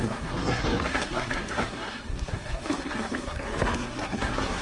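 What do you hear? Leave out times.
Wind buffeting the camera microphone over the rumble of a mountain bike's tyres on a rocky dirt trail, with frequent short clatters as the bike rattles over rocks.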